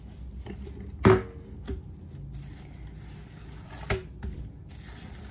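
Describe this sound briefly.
Cast-iron tortilla press being worked over masa: a few sharp knocks from the lid and handle.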